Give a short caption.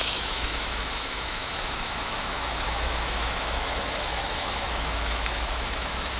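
Beef burgers sizzling steadily in a hot, lightly oiled cast-iron skillet inside a wood-fired oven, with the wood fire burning beside them and a steady low rumble underneath.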